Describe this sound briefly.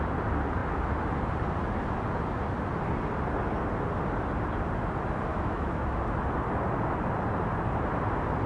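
Emergency vehicle siren wailing.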